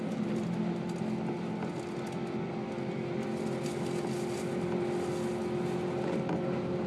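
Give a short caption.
Running noise heard inside a 185-series electric train at speed: a steady hum whose pitch slowly rises, with scattered light clicks.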